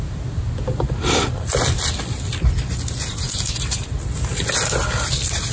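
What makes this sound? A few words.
plastic wrap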